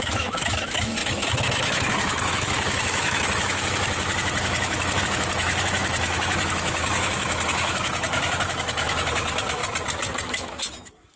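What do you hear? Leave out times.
YaMZ-238 V8 diesel engine turning over and firing roughly, trying to catch after its fuel system has been primed to bleed out air.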